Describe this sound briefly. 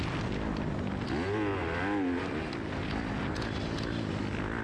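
Yamaha YZ250F four-stroke single-cylinder motocross engine under hard riding, its pitch rising and falling over and over as the throttle is worked and gears are changed.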